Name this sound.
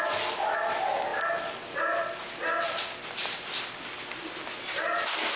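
dog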